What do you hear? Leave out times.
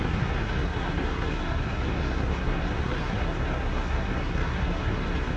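Allis-Chalmers 170 tractor engine running steadily while the John Deere 148 front loader is cycled to test its resealed lift cylinders.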